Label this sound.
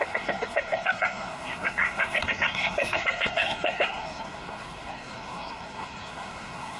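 animal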